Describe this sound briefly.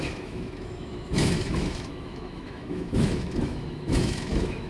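Hong Kong double-decker electric tram running, heard from its upper deck.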